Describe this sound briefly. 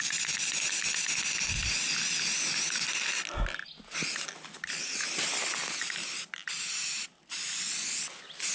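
Aerosol spray-paint can hissing in long bursts with short pauses between them as purple paint is sprayed onto a tree trunk. A few low thumps are heard along the way.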